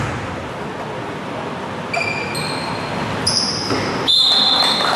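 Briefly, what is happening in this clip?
Basketball bouncing on a hardwood gym floor, with players' and spectators' voices echoing around a large gymnasium.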